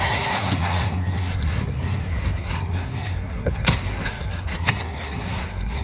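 Steady low rumble inside a car cabin, with faint rustling and a few small ticks as packaging is handled.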